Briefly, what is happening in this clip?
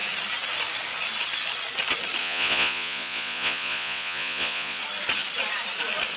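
A battery-powered toy train's small motor and gears run steadily, heard right on board.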